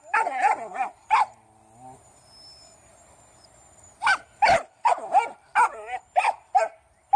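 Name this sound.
dog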